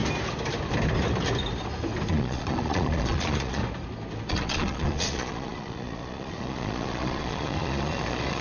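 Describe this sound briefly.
Curotto Can front-loader garbage truck working a pickup.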